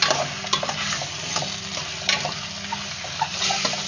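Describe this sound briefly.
A metal spoon stirring and scraping chicken pieces through frying masala in a stainless steel pot, with frequent clinks and scrapes over a steady sizzle.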